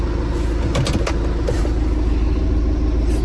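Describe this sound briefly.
BMW 520d xDrive's 2.0-litre four-cylinder diesel idling steadily just after a push-button start, heard from inside the cabin.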